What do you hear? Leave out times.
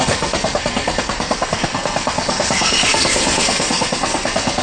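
Indian Railways passenger train running at speed, heard from aboard: a steady rumble and rush with the wheels clattering rapidly over the track.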